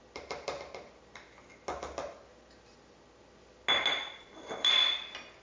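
Small metal measuring cup clicking as it scoops brown sugar, then three sharp ringing taps of the cup against the rim of a stainless steel mixing bowl, knocking the sugar out, each tap leaving a brief metallic ring.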